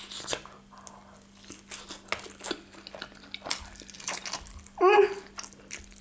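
Close-miked eating: a slice of pizza being bitten and chewed, with soft crunches and wet chewing. About four and a half seconds in comes a short voiced sound from the eater, the loudest moment.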